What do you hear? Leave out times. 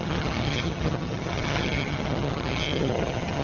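Wind rushing over the microphone while skiing downhill.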